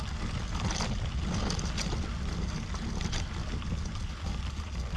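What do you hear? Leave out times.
Wind buffeting the action camera's microphone during a slow bicycle ride on a sandy dirt road, a steady low rumble. Scattered small clicks and crackles from the tyres on grit come through the rumble.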